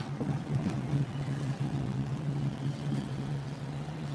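Steady low drone of a car's engine and tyres heard from inside the cabin while driving.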